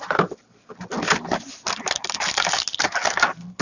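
Crinkling and rustling of a hockey trading-card box and its wrapped packs being opened and handled, in irregular bursts from about a second in.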